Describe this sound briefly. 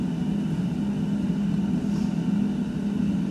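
A steady low hum, fairly loud, with no clear rhythm or breaks.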